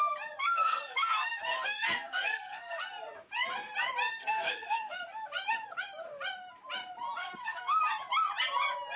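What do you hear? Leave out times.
A litter of five-week-old black German shepherd puppies whining and yelping together, many high calls overlapping without a break: hungry puppies crying to be fed while their food is being prepared.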